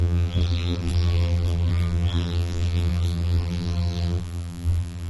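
Small birds chirping in quick, repeated short calls over a steady low background rumble; the chirps thin out and the rumble drops away near the end.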